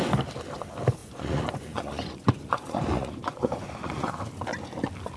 Tall Grass Prairie - Buffalos in the tall-grass prairie in Oklahoma, growling, grunting, sniffing and eating some food
At the end of the day, the buffalos came to eat some food the worker of the park gave to them with his truck. The bisons came really close to us.